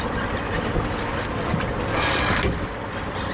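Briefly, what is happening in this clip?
Steady wind and water noise aboard a small open fishing boat.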